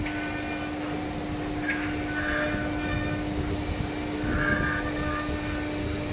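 CNC router spindle carving a relief pattern into a board, with a steady unchanging whine and cutting noise that swells every two to three seconds as the bit works along its path.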